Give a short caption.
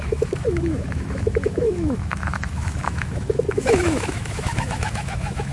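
Feral rock pigeons cooing.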